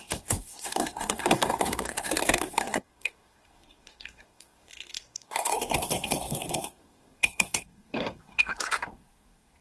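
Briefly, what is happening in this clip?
Custard-making sounds at a counter: an egg cracked and separated over glass bowls, two spells of fast, busy stirring against a bowl, and custard poured through a sieve into a plastic measuring jug, with scattered clinks and taps of utensils and a few sharp clicks.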